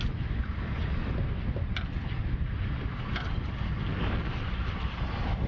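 Wind buffeting a GoPro microphone on an open boat: a steady heavy rumble, with a few short sharp clicks.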